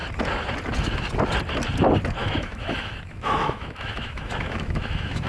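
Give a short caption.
Electric mountain bike descending a rough race trail at speed: the tyres rumble over rock and gravel and the bike rattles, with scattered sharp knocks from hits, while wind buffets the microphone.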